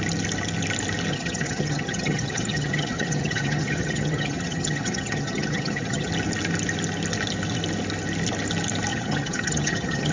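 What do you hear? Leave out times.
Aquarium water bubbling steadily from an air stone or filter, a constant fizzing trickle with a low steady hum beneath it.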